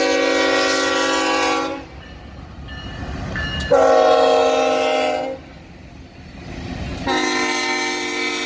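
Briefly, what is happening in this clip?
Union Pacific GE C45ACCTE locomotive's multi-chime air horn sounding a long, a short and a long blast, the pattern of a grade-crossing warning, over the steady rumble of a freight train. After a sudden cut, a fainter steady rumble of an approaching train.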